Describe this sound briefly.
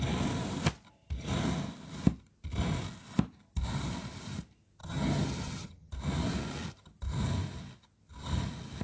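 A thin flat blade slicing down through moulded kinetic sand, about ten cutting strokes in a row, each a short gritty scrape with a brief pause between.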